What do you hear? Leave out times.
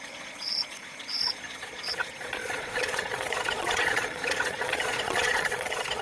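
Rural ambience.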